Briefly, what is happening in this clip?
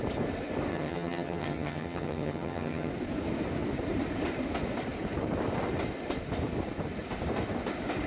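Class 26 diesel-electric locomotive D5343 (26043) hauling a passenger train at speed. Its Sulzer six-cylinder diesel engine runs steadily under load, mixed with the clickety-clack of the wheels over rail joints.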